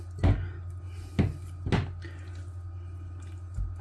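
Three sharp knocks of hands and raw chicken thighs against a glass mixing bowl as the chicken is tossed in flour, with a softer thud near the end, over a steady low hum.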